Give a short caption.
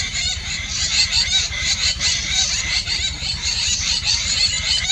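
Dense, continuous, high-pitched animal chorus, a rapid shimmering mass of chirps or trills with no single call standing out.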